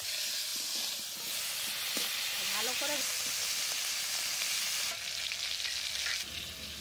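Pieces of dried tuna sizzling steadily as they fry in hot mustard oil in a kadai, with a spatula stirring and turning them.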